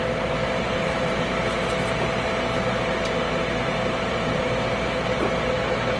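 Steady electric fan hum with a few faint light clicks.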